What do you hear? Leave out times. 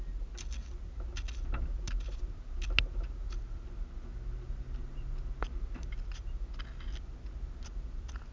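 Car cabin noise while driving slowly: a steady low road-and-engine rumble with irregular sharp clicks and rattles from the interior.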